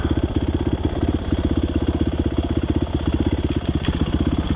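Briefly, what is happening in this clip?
Dirt bike engine running hard on a trail ride, revving up and easing off several times as the throttle is worked.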